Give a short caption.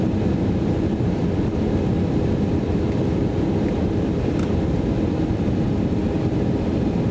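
Steady in-flight cabin noise of an Airbus A320neo heard from a window seat by the wing: the Pratt & Whitney PW1127G geared turbofans and the airflow make an even low rush with a faint steady hum.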